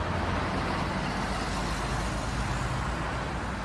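Steady vehicle noise heard from inside the cab through a dashcam: a low engine hum under an even hiss, unchanging throughout.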